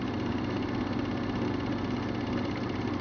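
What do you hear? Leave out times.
Steady mechanical whir and hum of an 8mm film projector running during the transfer, unchanging throughout, with no sound from the filmed scene.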